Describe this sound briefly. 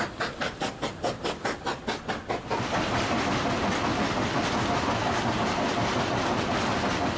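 JS-class steam locomotive working under load.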